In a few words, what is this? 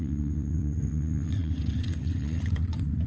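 motor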